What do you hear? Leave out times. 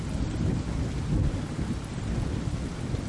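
Wind buffeting the microphone.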